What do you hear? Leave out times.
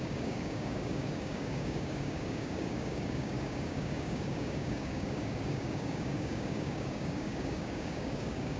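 Waterfall.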